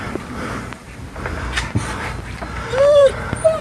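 A dog whining inside its kennel: one short whine that rises and falls about three seconds in, then a brief higher one, after a stretch of faint shuffling.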